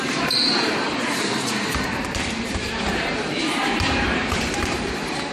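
A few separate thuds of footballs hitting a gym floor, the sharpest about three and a half seconds in, over voices echoing in the hall.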